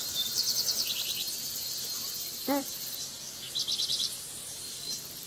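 Forest ambience: a steady, high-pitched insect chorus with two rapid bird trills, and one short pitched call a little past the middle.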